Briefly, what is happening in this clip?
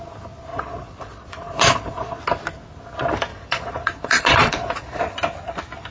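Clear plastic cutting plates knocking and clacking on a manual Stampin' Cut & Emboss die-cutting machine as the plate sandwich is run through and taken out: about a dozen sharp, irregular knocks.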